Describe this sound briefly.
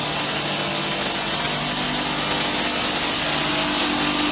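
Steel pipe roll forming and welding line running: a steady, loud machine noise of rollers and drives.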